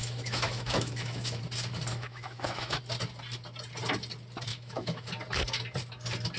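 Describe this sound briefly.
Cage of young coturnix quail.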